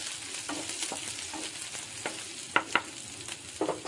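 Chopped onion, green chillies and cumin sizzling in hot oil in a non-stick frying pan while a spatula stirs them, scraping and clicking against the pan, with a few sharper knocks in the second half.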